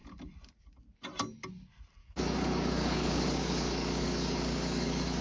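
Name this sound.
sawmill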